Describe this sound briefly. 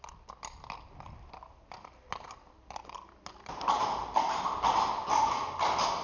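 Lusitano horse's hooves clip-clopping on cobblestones in a steady rhythm of sharp strikes.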